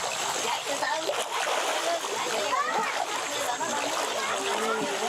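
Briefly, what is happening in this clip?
A dense school of fish, mostly barbs, splashing and churning steadily at the surface of muddy water as they take feed thrown to them.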